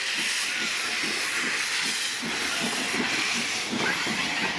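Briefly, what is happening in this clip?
Bagnall saddle tank steam locomotive approaching with its cylinder drain cocks open, hissing steadily.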